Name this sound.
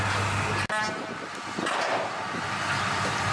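diesel engine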